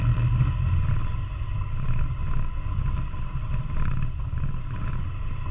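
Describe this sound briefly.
A 4x4 driving slowly over a rough sandy dirt trail, heard from the hood: a continuous low engine and tyre rumble that swells and eases with the bumps, with a few knocks from the bouncing vehicle.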